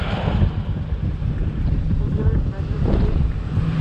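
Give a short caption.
Strong wind buffeting the microphone.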